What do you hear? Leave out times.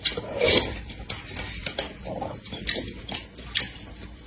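Eating sounds from a milk-tea dessert soup: a metal spoon clicking and scraping against a clear plastic cup, with soft sipping and chewing.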